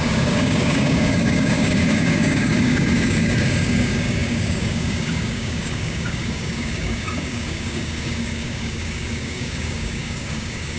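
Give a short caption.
Freight train passing close by.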